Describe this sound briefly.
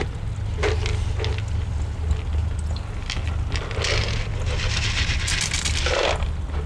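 Floating turtle food pellets scattered onto a pond's surface.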